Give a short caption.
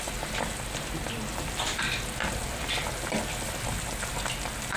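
Pot of pork soup at a rolling boil, a faint steady bubbling, while a plastic ladle stirs it, giving scattered light knocks and clinks against the pot.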